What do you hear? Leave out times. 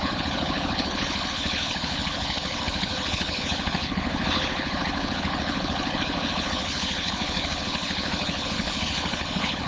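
Stationary diesel engine running steadily, belt-driving a large circular saw blade that rips waru (sea hibiscus) wood into boards.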